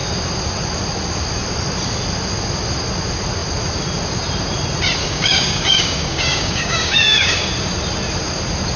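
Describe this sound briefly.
Steady high-pitched drone of insects with a low rumble of background noise.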